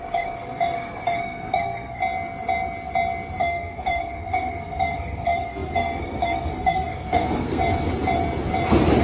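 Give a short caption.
A Japanese level-crossing alarm rings in a steady, pulsing two-tone beat.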